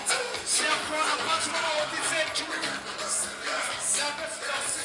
moving down 8th Ave, Bulawayo, Zimbabwe - Radio Dialogues's procession
The bin-aural soundscape recording was made on 8th Ave in Bulawayo on the occasion of a celebratory procession of the Radio Dialogue community in the inner city for the 10th anniversary of the conversational circle Bulawayo Agendas and the launch of the Ideas Festival in the city.
25 October 2012